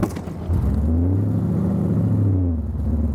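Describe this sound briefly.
Supercharged 383 cubic-inch small-block Chevy V8 in a street rod under way.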